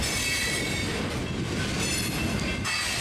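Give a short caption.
Freight train of open-top hopper cars rolling past, steel wheels rumbling and clacking on the rails.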